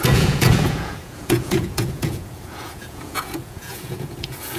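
Handling knocks from a wall-mounted pressure washer's metal shelf and fittings being shifted by hand: two sharp knocks in the first second, a few lighter clunks a little later, then faint rubbing.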